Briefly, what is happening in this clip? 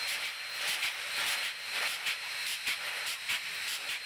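Steam hissing from Union Pacific 844, a 4-8-4 steam locomotive standing at rest, with a thin steady high tone and rapid irregular crackling over the hiss.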